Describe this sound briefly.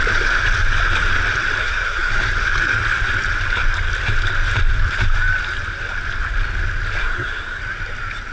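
Fast-flowing river water rushing around a whitewater kayak as it is paddled downstream, a steady hiss with irregular low rumbles.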